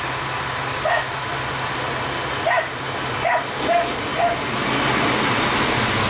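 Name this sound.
dog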